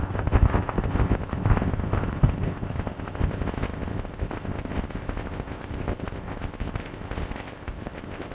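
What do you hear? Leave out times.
Steady wind rush over the microphone of a camera on a moving motorcycle, a dense noise heaviest in the low end, with the motorcycle's engine and road noise underneath.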